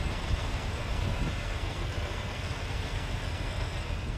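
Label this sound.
semi truck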